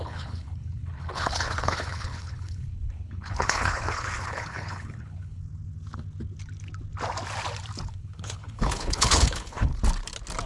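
A hooked largemouth bass splashing and thrashing at the surface beside a boat, heard as bursts of splashing water over a steady low rumble. The splashing grows busier and louder, with sharp knocks, over the last few seconds as the fish is swung aboard onto the deck.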